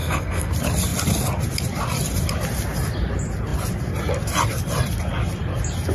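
Two pit bull–type dogs play-wrestling, with short, faint dog vocalizations scattered through, over a steady low rumble in the background.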